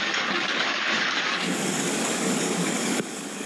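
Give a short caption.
Hailstones pelting down with heavy rain, a dense clatter of many small impacts.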